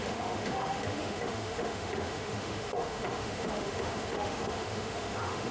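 Knife chopping fresh coriander on a wooden cutting board in irregular sharp taps, about two or three a second, over a steady sizzle from the kabab curry frying in the pot.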